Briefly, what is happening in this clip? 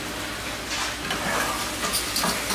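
Metal utensils knocking and scraping in a stainless steel pot of mashed sweet potato as it is mixed.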